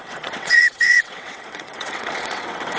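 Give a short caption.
Live-steam 16mm-scale De Winton locomotive.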